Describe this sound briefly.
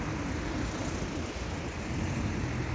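Articulated tram running past on street track, a steady low hum and rumble mixed with the tyre noise of passing cars.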